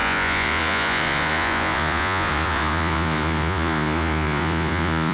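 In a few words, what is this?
traffic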